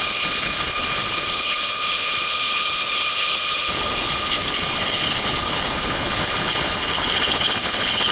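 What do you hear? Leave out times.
Mini lathe running, a steady whine over a hissing noise, as a tool on the hand-fed compound slide turns a Morse taper on mild steel stock.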